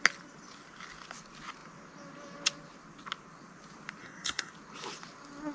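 Someone eating: a scattering of sharp, crunchy clicks from chewing, with quiet between them.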